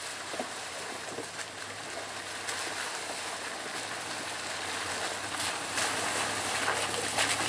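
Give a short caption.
Toyota Land Cruiser 80-series engine running as the truck crawls through a shallow, rocky creek, its tyres splashing water and knocking over stones with scattered sharp knocks. It grows steadily louder as it approaches.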